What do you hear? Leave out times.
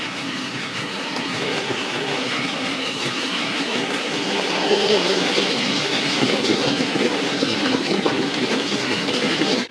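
OO-gauge model freight train running on the layout.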